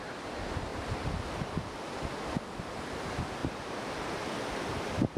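Steady rush of surf and wind on an open beach, with gusts buffeting the microphone in irregular low thumps, the strongest near the end.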